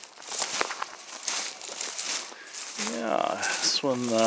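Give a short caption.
Footsteps crunching through shallow snow and brushing past dry twigs and underbrush, at a steady walking pace.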